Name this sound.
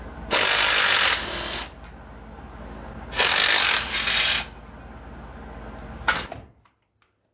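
impact driver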